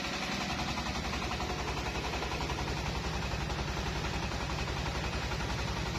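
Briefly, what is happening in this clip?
Truck-mounted mobile rice mill, a Yanmar HW60 husker and Daichi N70 polisher with its drive engine, running steadily under load while milling paddy, a loud, fast, even pulsing with no let-up.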